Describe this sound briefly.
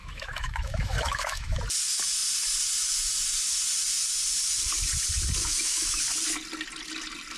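Water splashing and being handled, with scattered clatter.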